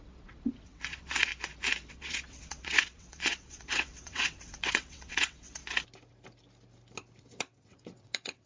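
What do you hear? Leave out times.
Kitchen utensil sounds: a metal spoon clinking against a ceramic bowl while meat is seasoned and mixed.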